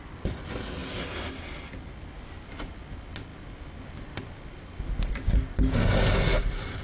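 Cotton embroidery floss drawn through taut 18-count cross-stitch fabric in a hoop: two swishes of thread pulling through, one about half a second in and a longer, louder one near the end, with light ticks of the needle piercing the fabric.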